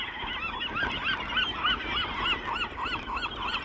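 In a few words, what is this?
gull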